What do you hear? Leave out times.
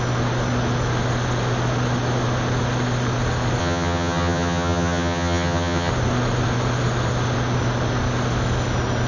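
Electric motor and pusher propeller of a Zeta Science FX-79 flying-wing RC plane, heard through its onboard camera: a steady drone and high whine over wind rush.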